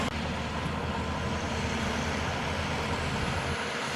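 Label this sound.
bulldozer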